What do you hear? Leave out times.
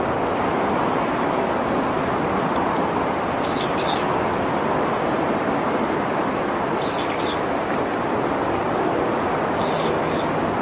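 Insects chirring in one steady high-pitched tone.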